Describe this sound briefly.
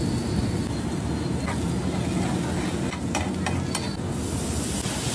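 Gravy sizzling in a huge street-food griddle pan while a metal ladle stirs it.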